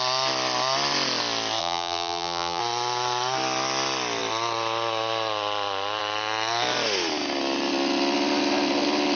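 Gasoline chainsaw bucking a log into firewood lengths, the engine running hard under load. Its note sags and recovers a few times as the chain bites. About six and a half seconds in it drops and settles into a lower, louder note.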